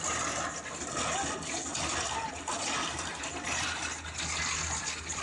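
The homemade crane's 5 HP electric motor runs its winch through the gearbox with a low hum that comes and goes, under a steady rushing noise.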